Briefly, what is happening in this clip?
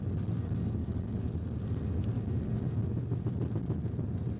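Steady low rumble inside an airliner's cabin as it rolls at speed down the runway: jet engine noise and the wheels running on the tarmac, heard through the cabin wall.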